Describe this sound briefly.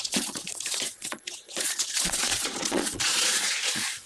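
Plastic shrink wrap on a cardboard box crinkling and crackling as hands work it off, with many irregular sharp crackles.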